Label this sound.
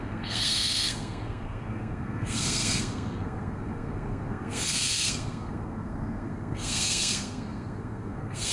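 owl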